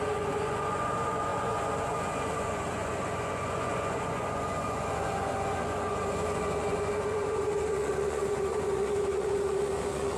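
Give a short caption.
Tractor-driven wheat thresher running while threshing: a loud, steady mechanical drone with a whine that drifts slightly in pitch.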